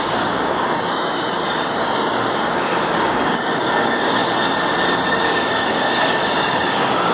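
São Paulo Metro train at the platform making a steady, even running noise, with a faint rising whine near the end.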